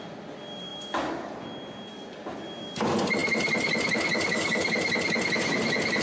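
Automatic steel belt welding machine for glass lids running its cycle: a sharp clunk about half a second in, then, about two and a half seconds in, a loud rapid ticking with a steady high whine starts and keeps going.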